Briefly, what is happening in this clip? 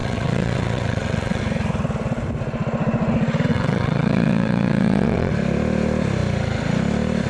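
Pit bike's single-cylinder engine running hard on a dirt trail, repeatedly revving up and falling back as the rider works the throttle, heard close from on the bike.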